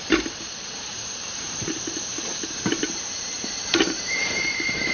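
Steady high-pitched insect chorus, with a few scattered soft knocks. A thin, steady whistle-like tone joins about four seconds in.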